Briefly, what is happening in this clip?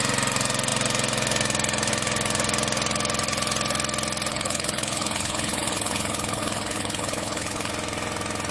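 The 7.5 hp petrol engine of a portable high-pressure sprayer running steadily at a constant speed, driving the spray pump.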